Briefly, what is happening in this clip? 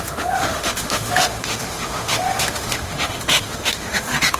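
Poodle panting rapidly as it digs with its head in a hole in the dirt.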